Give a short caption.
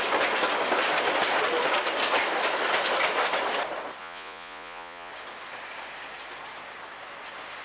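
A Victorian Railways J class steam locomotive running past close by, getting louder as it nears, with sharp clicks from its wheels over rail joints.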